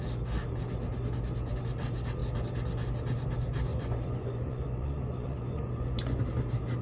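A white colored pencil scratching quick short strokes on construction paper as small stars are drawn: faint, irregular scratches in little clusters. A low steady hum sits underneath.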